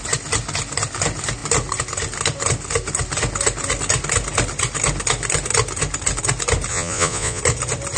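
Metal wire whisk beating eggs into creamed butter and sugar in a bowl: rapid, steady clicking and clattering of the wires against the bowl, many strokes a second.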